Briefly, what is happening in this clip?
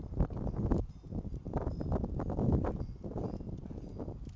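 A Mobo Shift recumbent trike rolling past on a concrete sidewalk.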